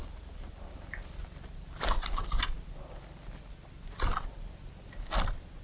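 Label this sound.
fishing lure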